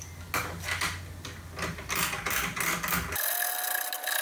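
Light, repeated clicking, about three clicks a second, from a hand tool undoing a screw on a corner support of the printer frame.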